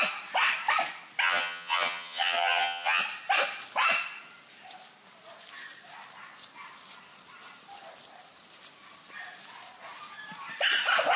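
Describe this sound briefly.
A German hunting terrier (Deutscher Jagdterrier) bay-barking at a wild boar that it holds at bay.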